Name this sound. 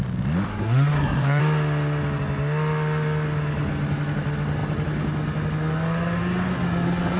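snowmobile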